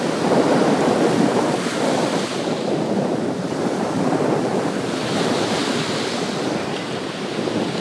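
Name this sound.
ocean waves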